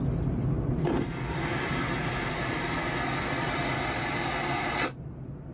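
An aircraft vacuum toilet is flushed: a loud rushing whoosh starts suddenly about a second in, lasts about four seconds and cuts off sharply. The steady drone of the airliner cabin runs underneath.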